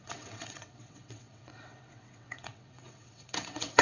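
Sharpie-type marker scratching on a laminated savings-challenge card, then scattered light clicks and a sharper clack near the end as the card is lifted out of the plastic binder.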